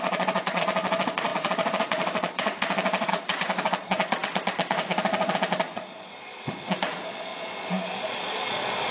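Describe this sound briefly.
Homemade pulse jet engine test rig running with its air supply.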